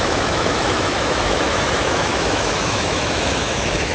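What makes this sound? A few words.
fountain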